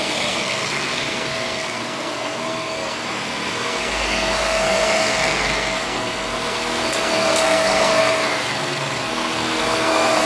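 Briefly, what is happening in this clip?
HART upright vacuum cleaner running on carpet.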